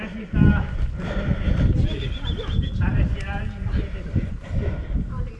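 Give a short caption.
Mountain bike rolling fast down a paved street: wind rushing over the camera and the knobby tyres humming on the asphalt.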